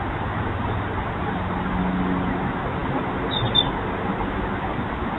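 Steady background hiss picked up by a security camera's microphone, with a brief high chirp about three and a half seconds in.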